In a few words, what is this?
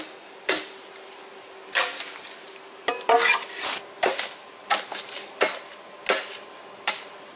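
tool strikes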